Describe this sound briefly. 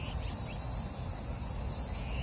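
Steady high-pitched chorus of insects such as crickets, with a low rumble of wind underneath.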